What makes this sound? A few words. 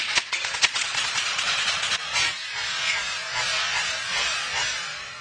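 paintball marker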